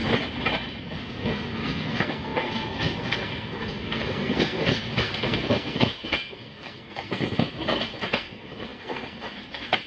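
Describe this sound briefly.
Indian Railways express train running, its coach wheels clattering over the rail joints: a steady rumble thick with quick clicks.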